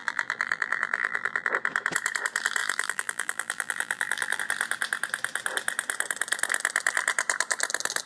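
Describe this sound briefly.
Sperm whale echolocation clicks picked up by a hydrophone: a rapid, continuous train of sharp clicks from several whales overlapping, with a faint steady hum underneath.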